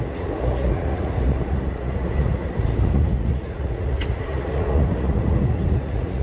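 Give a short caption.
Steady rumble and wheel clatter of a passenger train coach running at speed, heard from its open doorway.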